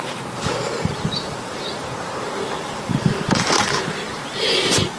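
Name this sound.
footsteps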